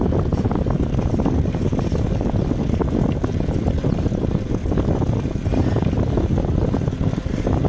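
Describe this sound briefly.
Wind buffeting the microphone of a camera riding on a moving bicycle: a steady, heavy low rumble that fluctuates without break.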